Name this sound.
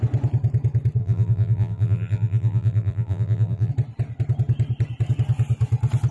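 motorcycle engine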